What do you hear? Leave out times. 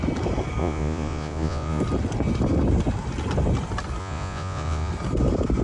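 Wind buffeting the microphone over the low rumble of a moving vehicle, with a faint whine that drifts slightly in pitch.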